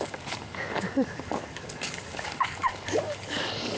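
A few brief, quiet vocal sounds, one about a second in and two quick ones near three seconds, over faint background noise.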